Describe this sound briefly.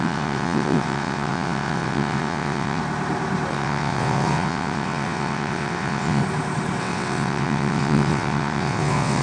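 2009 Case 580M Series 2 backhoe loader's diesel engine running steadily.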